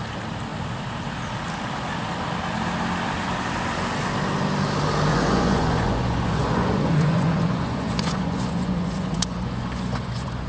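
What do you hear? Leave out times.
A motor vehicle passing.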